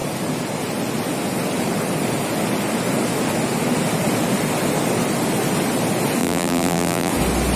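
Mountain stream rushing over boulders in a rocky cascade: a steady hiss of white water, growing slightly louder. A low rumble comes in near the end.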